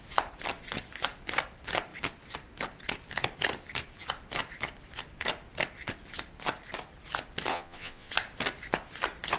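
Dense, irregular light clicking, several small clicks a second without a pause.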